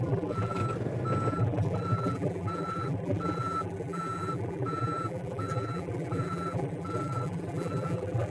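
Komatsu PC35MR mini excavator's backup alarm beeping steadily at one pitch, a bit under two beeps a second, as the machine reverses on its tracks, over the steady running of its diesel engine.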